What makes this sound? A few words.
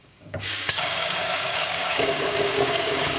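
water tap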